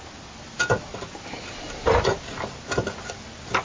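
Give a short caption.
Metal clinks and knocks, some with a brief metallic ring, as a motorcycle drive shaft and swinging arm are handled and fitted.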